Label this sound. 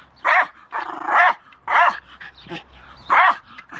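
dog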